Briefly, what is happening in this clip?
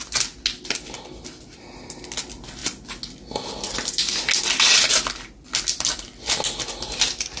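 Paper sticker packets being torn open and their contents handled.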